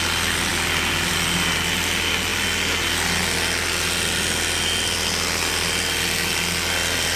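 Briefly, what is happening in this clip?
Electric cattle clippers running steadily as they shear the long hair off the switch of a dairy cow's tail, a motor noise with a thin steady high whine over it.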